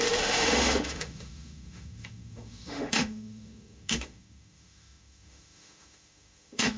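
Sewing machine stitching a seam through fabric in one short run of about a second, then stopping. A few sharp clicks follow, spaced a second or more apart, while a low hum fades away.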